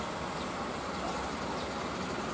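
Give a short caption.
Steady rumble of trains standing in a station.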